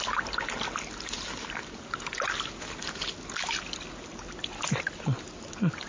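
Shallow muddy water sloshing and splashing as it is stirred by hand and foot, with scattered sharp splashes and a few plops toward the end.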